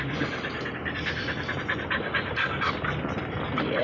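A dog panting steadily close by, a quick run of short breaths.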